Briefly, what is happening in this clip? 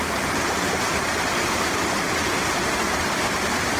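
Shallow rocky stream running over boulders and stones: a steady, unbroken rush of water.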